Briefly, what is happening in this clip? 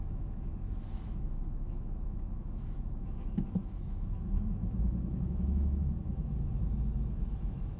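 Steady low rumble of a car driving slowly on a city street: engine and road noise with other traffic around.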